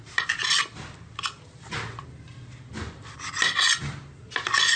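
Kitchen knife sawing through the crusts of slices of white sandwich bread on a plate: a series of short rasping strokes.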